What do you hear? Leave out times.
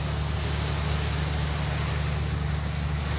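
Boat outboard motor running steadily at speed, a loud low hum with water rushing past the hull.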